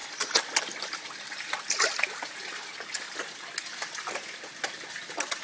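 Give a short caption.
Koi feeding at the water surface: irregular small splashes and slurping pops as they gulp floating pellets, over a steady trickle of water.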